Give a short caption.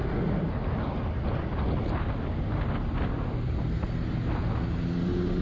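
Wind buffeting the microphone over a Yamaha R15 V3's single-cylinder engine running on the move.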